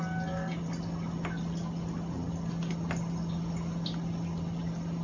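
Chicken-feet soup with vegetables simmering in a pot: scattered bubbling pops and drips over a steady low hum.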